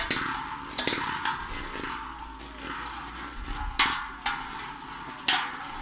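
Two Beyblade Burst spinning tops whirring as they spin across a plastic sled's surface. They clash with sharp clacks several times, loudest about three and a half seconds in and again a little before the end.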